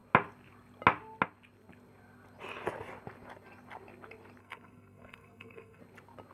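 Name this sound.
spoon clinking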